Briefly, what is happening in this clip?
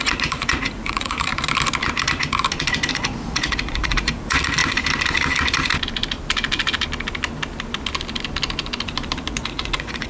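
Fast typing on an Akko Sakura Jelly TKL mechanical keyboard with Gateron Pink switches in a stacked-acrylic case: a dense run of soft, light key clacks with a few brief pauses. There are no deep, thocky notes; the tightly packed acrylic build leaves little room for resonance.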